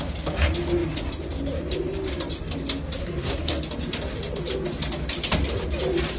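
Domestic pigeons cooing, a series of low warbling coos, with scattered light clicks and a low steady hum underneath.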